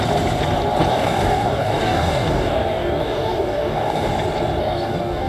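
Low rumbling soundtrack with steady droning tones from a projection-mapping show's outdoor loudspeakers.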